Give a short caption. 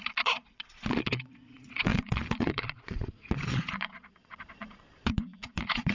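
Handling noise from a GoPro camera: irregular scraping, rubbing and knocking as it is moved against skin and swim shorts, with sharp clicks among the bursts.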